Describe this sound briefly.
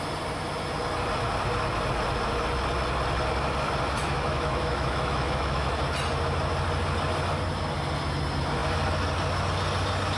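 Freightliner Class 70 diesel locomotive's GE PowerHaul V16 engine running with a steady low throb.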